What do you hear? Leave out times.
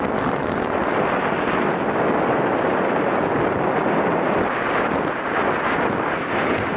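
Wind buffeting the camera's microphone on a fast downhill run, a loud, steady rush that swells and dips, with a few faint rattles.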